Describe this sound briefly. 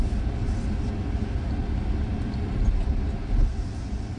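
Steady low rumble of a vehicle's engine and tyres heard from inside the cab while driving, with a few faint brief rattles.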